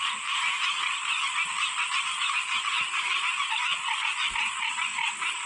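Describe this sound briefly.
Chorus of many frogs calling at once: rapid, overlapping honking calls that run on without a break. The speaker takes the mixture for green tree frogs and bullfrogs.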